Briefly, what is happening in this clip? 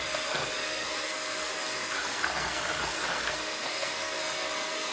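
Electric hand mixer running steadily, its beaters whipping instant coffee, sugar and hot water into foam in a ceramic bowl, with a steady motor hum and a few brief louder knocks.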